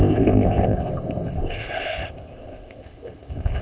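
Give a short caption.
A scuba diver breathing through a regulator underwater.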